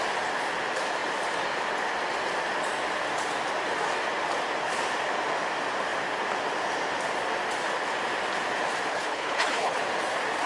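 Steady running noise of a stationary Class 150 diesel multiple unit idling at a station platform, with a faint steady whine and a few light clicks.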